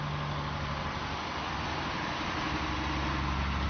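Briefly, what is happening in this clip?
Diesel tri-axle dump truck driving toward and past at close range: a steady engine drone that grows louder.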